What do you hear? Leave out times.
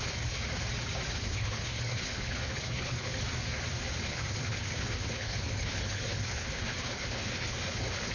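Small garden koi pond waterfall splashing and trickling steadily.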